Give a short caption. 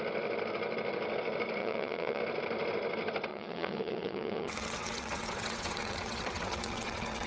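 Motor-driven cast-iron meat grinder running steadily while grinding whole fish through its plate. It runs without a break.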